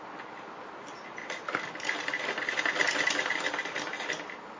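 Black domestic straight-stitch sewing machine stitching a seam through layers of fabric. It runs slowly at first, then speeds up and gets louder about one and a half seconds in, a rapid even chatter of needle strokes, and cuts off suddenly near the end.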